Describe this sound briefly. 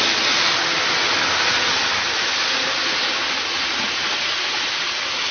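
Model diesel train running along the track and drawing away: a steady rushing noise of wheels on rails and the motor, slowly fading as it recedes.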